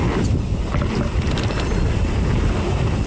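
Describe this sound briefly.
Wind buffeting the microphone of a camera riding on a mountain bike, with dense low rumble and hiss from the moving bike.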